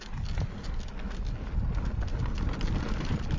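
Mountain bike riding fast down a dirt trail: tyres rumbling over the ground and the bike rattling and clicking over bumps, with wind buffeting the microphone. It grows steadily louder as speed builds.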